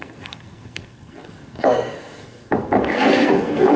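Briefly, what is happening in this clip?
Scraping and rubbing as the marinade is scraped over the seafood.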